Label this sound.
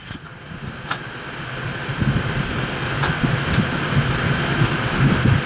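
cutting machine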